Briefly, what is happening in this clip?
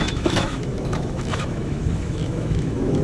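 Steady low rumble of wind on the microphone, with a few short splashes of water slapping against a small boat's hull.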